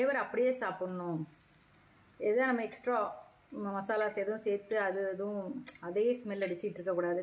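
Someone talking in short phrases over the faint sizzle of raw banana slices shallow-frying in oil in an iron pan, with small ticks and crackles from the oil.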